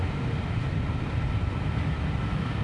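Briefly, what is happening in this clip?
Passenger coaches of an express rolling past at speed, a steady rumble of wheels on rail.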